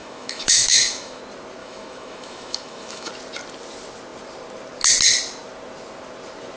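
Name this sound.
clicker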